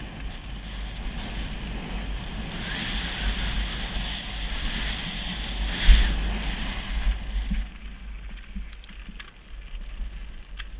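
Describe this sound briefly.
Wind rumbling on the camera's microphone over the crunch and rattle of a mountain bike riding fast down a loose, stony gravel track. It swells in two stretches.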